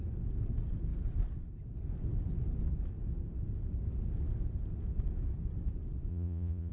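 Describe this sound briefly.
An Airbus A340-300's takeoff roll heard from inside the cabin: its four CFM56 engines at takeoff power with a deep, steady rumble from the wheels on the runway.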